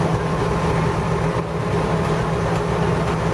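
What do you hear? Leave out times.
Heavy diesel engine of streetcar track-construction machinery running steadily, a constant loud drone with an even low hum.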